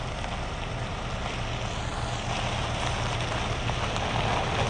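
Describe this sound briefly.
Diesel engine of a medium-duty tow truck driving slowly up. It makes a steady low hum that grows gradually louder as the truck approaches.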